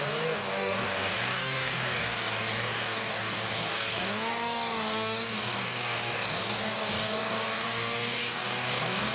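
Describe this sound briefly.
Several two-stroke petrol chainsaws running at once, their engines revving up and falling back over and over as they cut into logs.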